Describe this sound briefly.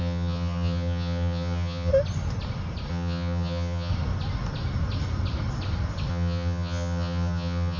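Forest ambience.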